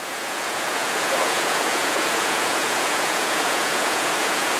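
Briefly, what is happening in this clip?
A few faint high chirps over a quiet background.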